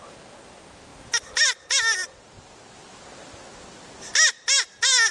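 A recorded animal call used as a rabbit lure: two bursts of short, harsh, pitched notes, each rising then falling, four in the first burst and three in the second, about three seconds apart.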